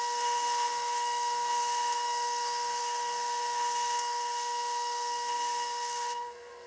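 Grizzly G0765 mini lathe running under power with a steady whine and hiss as an internal threading tool takes a pass along a triple-lead thread in an aluminium bore. About six and a half seconds in, the hiss and whine drop away sharply.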